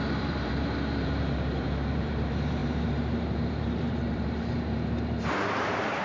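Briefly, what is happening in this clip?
Truck engine droning steadily, heard from inside the cab.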